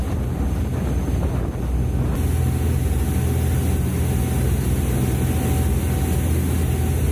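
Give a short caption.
Tour boat's engine running steadily underway, a low hum, with wind buffeting the microphone and water rushing past the hull.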